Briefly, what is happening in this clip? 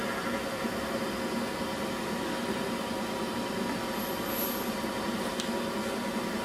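18-inch LeBlond Regal engine lathe running under power at 97 RPM, its gears set for 40 threads per inch, giving a steady gear whir with a few held tones.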